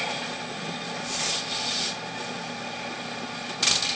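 Sewer inspection camera's push cable being drawn back through the drain line, a steady hiss with two short rushes of rubbing, scraping noise, one about a second in and one at the end.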